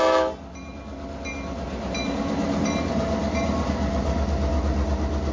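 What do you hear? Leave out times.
Norfolk Southern EMD diesel locomotive approaching and passing.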